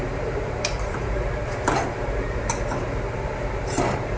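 Metal spoon scraping and tapping inside a steel kadhai, about six sharp, irregular clicks and knocks, over a steady low hum.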